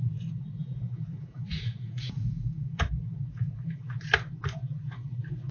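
Small magnetic balls clicking as they snap together, several short sharp clicks scattered through the second half, over a steady low hum.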